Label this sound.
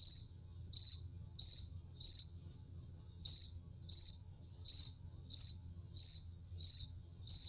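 cricket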